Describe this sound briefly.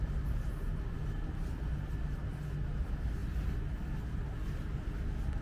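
Footsteps of a person walking on pavement, faint scuffing steps at an even pace, over a steady low outdoor rumble.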